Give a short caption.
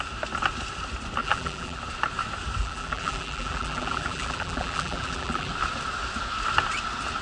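Wheelchair rolling along a paved path: a steady high whine runs throughout, with frequent small clicks and rattles from the wheels and frame.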